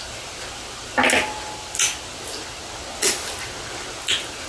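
Eating sounds: four sharp clicks about a second apart. The first and loudest has a brief metallic ring, a metal fork knocking the wooden board; the others are short mouth smacks and clicks.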